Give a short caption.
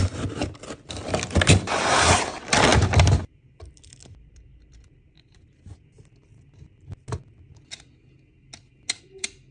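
A cardboard box being opened.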